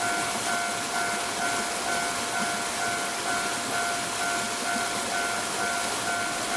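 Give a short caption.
Railway level-crossing warning bell ringing on and on, an evenly repeating ding at a fixed pitch, over a steady hiss.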